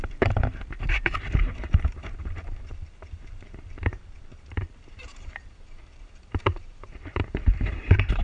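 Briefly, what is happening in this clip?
Water-buffalo-drawn wooden cart rattling and knocking as it jolts over a rough dirt track, with a low rumble underneath.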